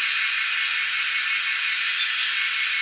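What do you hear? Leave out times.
A dense, steady, high-pitched insect chorus.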